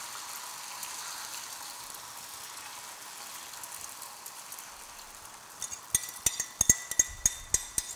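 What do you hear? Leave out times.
Beaten egg sizzling as it is poured onto a preheated Saladmaster stainless steel square griddle.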